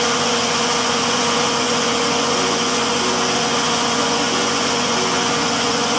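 Large generator set's engine running steadily at an even speed.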